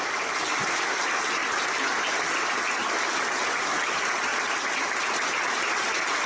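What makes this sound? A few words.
audience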